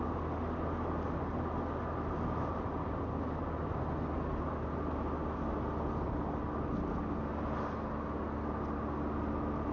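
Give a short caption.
Inside the cabin of a Mk3 VW Golf GTI 16v, its 2.0-litre four-cylinder engine and tyre noise running steadily while cruising.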